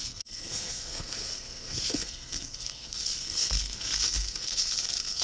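Clear plastic wrapping on a bolt of fabric rustling and crinkling as it is handled, with a couple of soft thumps a little under four seconds in and a louder crinkle near the end.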